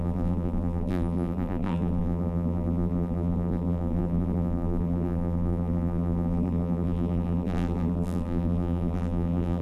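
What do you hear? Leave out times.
Abukuma Express 8100 series AC electric train standing still, its onboard electrical equipment giving a steady hum with several held tones over a low rumble.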